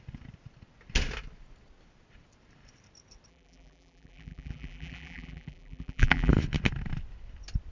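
Door of a Citroën Dyane 6 shut with a single bang about a second in, then keys jingling faintly, and from about six seconds a loud cluster of knocks and rattling from the car's cabin.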